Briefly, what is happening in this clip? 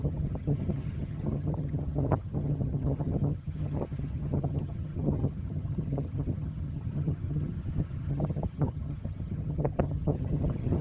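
Wind buffeting the microphone: a rough low rumble that swells and drops in irregular gusts.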